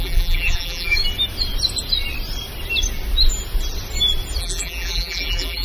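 Several small birds chirping and singing, with quick chirps and short whistled notes coming thick and fast, over an uneven low rumble.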